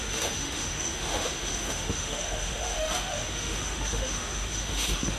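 A cricket chirping steadily in the background, a high pulsing trill of about five pulses a second. A faint short squeak comes near the middle, with a few light clicks.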